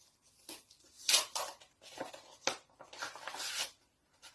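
Stiff white paper envelope and card rustling and crinkling in several short bouts as they are handled.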